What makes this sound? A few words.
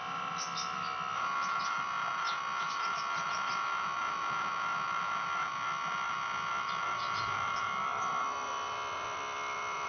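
suction pump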